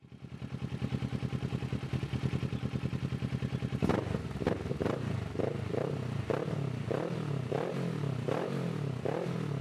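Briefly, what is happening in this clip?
Kawasaki ER-6N's parallel-twin engine, fitted with a Yoshimura exhaust, idling steadily.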